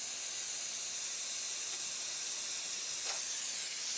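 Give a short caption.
A steady hiss.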